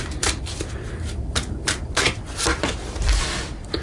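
A tarot deck being shuffled and handled by hand: a string of irregular flicks and snaps of the cards.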